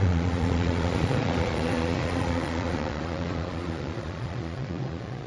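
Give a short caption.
JR Shikoku 2700 series diesel limited-express railcar pulling away, its diesel engines running with a steady hum.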